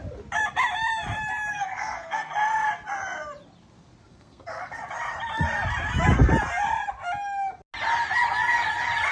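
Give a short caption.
Many gamefowl roosters crowing over one another, with hens clucking.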